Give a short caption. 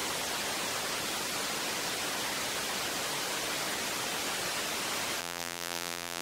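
Steady, even hiss, strongest in the high treble, with no distinct events or changes.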